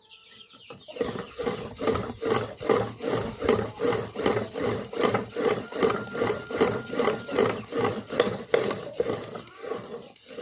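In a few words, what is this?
pump drill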